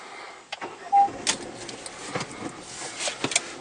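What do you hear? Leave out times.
Getting into a Peugeot 208.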